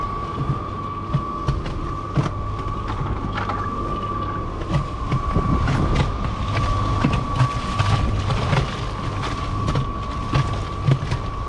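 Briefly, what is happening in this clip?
Small electric cement mixer running, its drum turning a load of wet mortar, with a steady high whine and frequent knocks and clatter over a low rumble.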